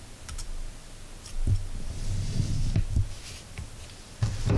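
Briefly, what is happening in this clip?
Handling noise on the work bench: a run of dull low thumps with a couple of knocks.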